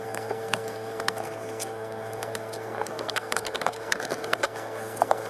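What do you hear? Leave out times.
Snow brush sweeping snow off a car's windows and mirror: many short, uneven brushing and scraping strokes over a steady low hum.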